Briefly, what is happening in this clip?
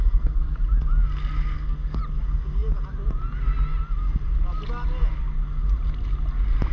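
Water sloshing and lapping around a stand-up paddleboard on calm sea, with a few short splashes, over a steady low rumble and faint distant voices.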